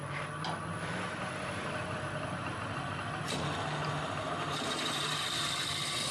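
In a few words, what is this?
wood lathe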